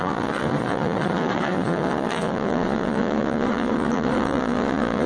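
Red TransMilenio articulated bus at the station platform, its engine running as a steady drone. A low engine note rises slightly from about halfway through. Short clicks and clatter sound over it.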